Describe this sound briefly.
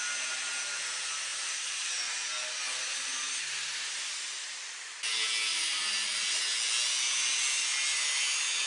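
Angle grinder with a thin cut-off wheel cutting through steel leaf spring: a steady high whine over a grinding hiss.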